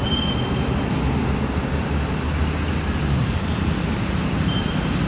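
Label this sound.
vehicle engine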